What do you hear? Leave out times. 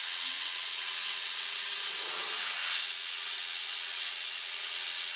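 Mist coolant spray hissing loudly and steadily over the steady hum of a CNC router spindle at 12,000 RPM, as a 1.5 mm drill peck-drills aluminum.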